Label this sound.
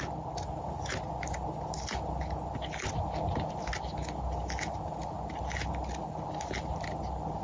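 silicone mould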